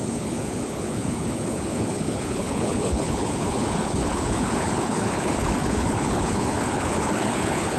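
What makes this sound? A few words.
ocean waves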